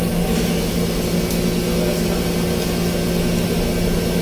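A steady low hum with an even hiss behind it, unchanging throughout.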